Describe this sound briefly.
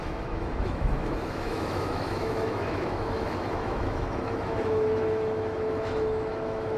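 Hitachi Zaxis 350H hydraulic excavator's diesel engine running under load with a steady whine, as it digs soil and swings it into a dump truck.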